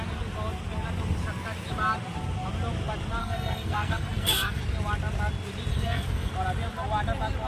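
A man talking over a steady low rumble, with one short hiss about halfway through.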